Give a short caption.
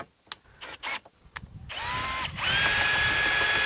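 Hilti compact cordless drill/driver, its clutch set to 6, driving a screw into a truck's fender liner.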